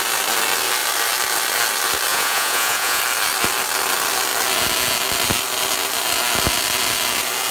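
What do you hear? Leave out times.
Homemade spark-gap Tesla coil with a salt-water capacitor and water top load running continuously, its spark discharge giving a steady harsh buzzing noise.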